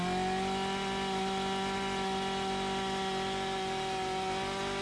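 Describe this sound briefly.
Stihl two-stroke chainsaw cutting into a small block of wood.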